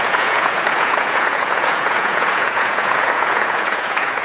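A large audience applauding steadily, a dense wash of many hands clapping.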